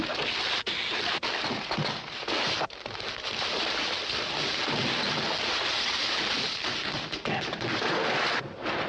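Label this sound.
alarm bell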